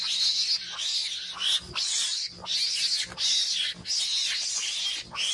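Mongoose calls played as a hunting lure: a loud, rapid series of harsh, hissing screeches, each under a second long, coming about one and a half to two a second with hardly a pause.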